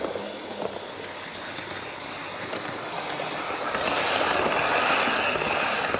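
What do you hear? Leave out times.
Model trains running on track.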